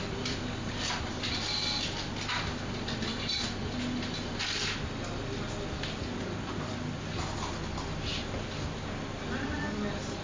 audresseles, boulangerie
morgens, in der örtlichen bäckerei, stimmen, hintergrundsmusik und die brotmaschine
fieldrecordings international:
social ambiences, topographic fieldrecordings
marktplatz, boulangerie